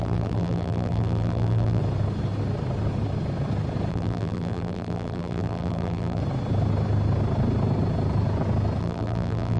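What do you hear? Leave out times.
Helicopter turbine engine and rotor noise heard from on board.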